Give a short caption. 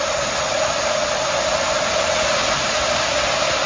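Small waterfalls pouring into a rock pool.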